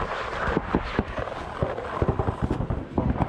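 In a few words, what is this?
paintball marker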